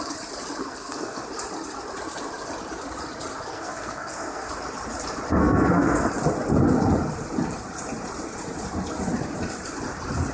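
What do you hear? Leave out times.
Heavy rain pouring steadily.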